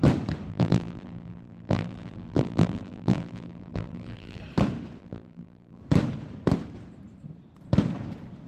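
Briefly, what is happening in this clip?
Fireworks display bursting overhead.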